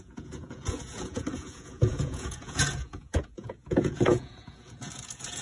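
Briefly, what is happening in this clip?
Cardboard box of a plastic model kit being handled and opened.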